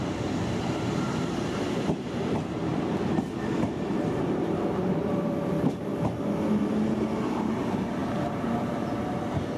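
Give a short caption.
A JR West 105 series electric train pulls out and runs away along the track. Wheel and motor running noise.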